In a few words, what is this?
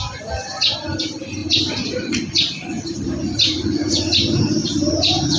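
bird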